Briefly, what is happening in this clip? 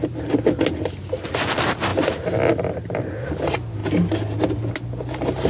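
Scattered plastic clicks, creaks and knocks as the upper steering-column cover of a 2001 Chevy Impala is pried and worked loose, with fabric rubbing close to the microphone, over a low steady hum.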